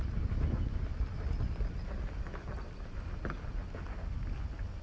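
Four-wheel-drive vehicle running on a rocky off-road trail, a steady low rumble with wind buffeting the microphone and a few sharp clicks and knocks.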